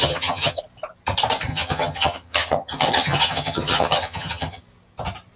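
Rapid typing on a computer keyboard: quick runs of keystrokes with a brief pause about a second in, stopping near the end after one last keystroke.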